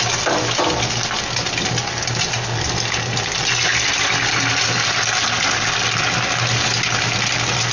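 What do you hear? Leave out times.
Eggs frying in hot oil in a frying pan: a steady crackling sizzle that starts suddenly as the first egg drops into the oil.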